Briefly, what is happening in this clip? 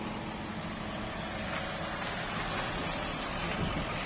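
Engines and tyres of a convoy of SUVs driving slowly past one after another, over a steady low engine hum. The sound swells and fades several times as each vehicle goes by.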